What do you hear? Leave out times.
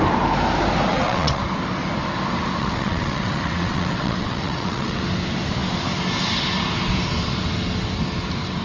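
Claas Lexion 7400 combine harvester working in barley, its engine and threshing machinery giving a steady drone, with a Claas Arion 640 tractor running alongside as grain is unloaded into its trailer.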